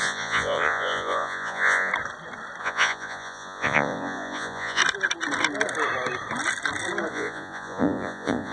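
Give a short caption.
Indistinct voices of players in the distance, mixed with scattered sharp clicks and knocks and a constant rustle from movement around the camera.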